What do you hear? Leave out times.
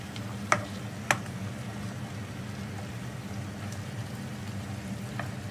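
Chicken pieces sizzling in a pot as they are stirred and turned with a plastic spoon, with scattered sharp clicks of the spoon against the pot.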